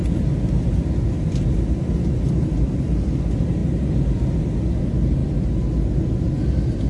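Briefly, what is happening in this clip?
Jet airliner cabin noise during the climb after takeoff: the engines and rushing air make a steady low rumble heard from inside the cabin.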